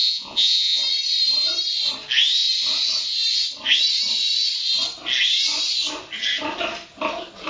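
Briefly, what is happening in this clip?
Piglets grunting in quick runs.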